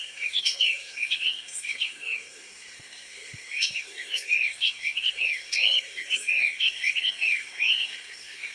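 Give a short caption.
Black-faced tanager singing.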